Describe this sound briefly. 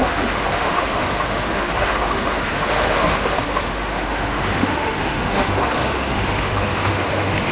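Floodwater running through a street: a steady rushing and trickling of water.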